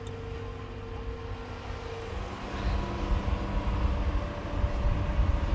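Serra MD 90 mobile sawmill running. About two seconds in, its steady note changes and it grows louder, with a heavier low rumble.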